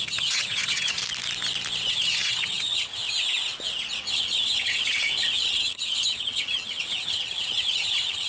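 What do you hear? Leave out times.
Many small birds chirping together in a dense, continuous chorus.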